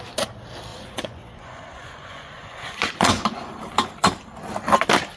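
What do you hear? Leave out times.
Skateboard on concrete: wheels rolling, with a series of sharp clacks from the tail popping and the board landing and striking a metal flat bar.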